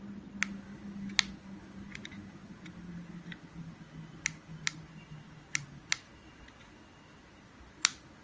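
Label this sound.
remote control buttons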